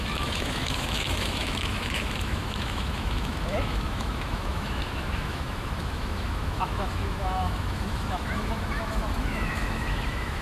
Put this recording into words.
stereofeldaufnahmen im september 07 mittags, project: klang raum garten/ sound in public spaces - in & outdoor nearfield recordings